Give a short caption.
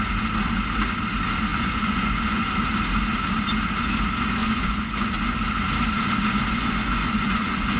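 IMCA Sport Modified dirt race car's V8 engine running at a steady pitch, heard from inside the cockpit, as a continuous loud drone.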